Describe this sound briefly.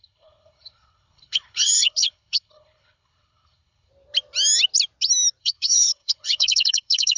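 Wild-caught European goldfinch singing: bursts of fast, high twittering notes broken by short pauses.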